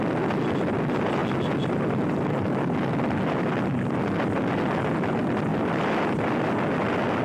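Steady wind rushing over the microphone of a moving vehicle, mixed with road and traffic noise, with no distinct engine note or sudden sounds.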